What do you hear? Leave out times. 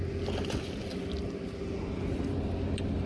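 Steady low drone of a canal pump running, holding an even pitch throughout.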